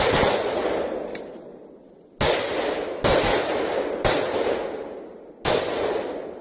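Gunshots with a long rolling echo. The echo of a rapid run of shots dies away, then four single shots follow about a second apart, each echo fading over a second or more.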